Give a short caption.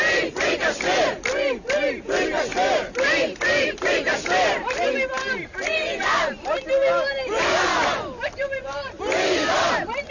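Protest crowd chanting slogans together in loud shouts.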